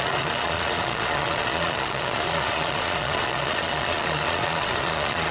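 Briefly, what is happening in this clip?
Milling machine spindle running steadily while a 1/8-inch four-flute high-speed steel end mill cuts a keyway into a metal shaft.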